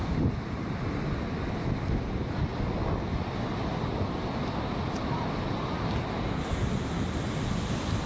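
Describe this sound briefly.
Rough sea surf breaking and rushing onto the beach, with wind buffeting the microphone as a low rumble.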